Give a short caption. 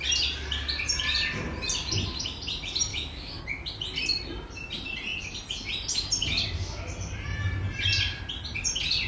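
European goldfinch singing in its cage.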